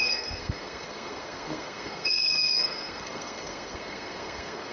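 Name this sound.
owl chick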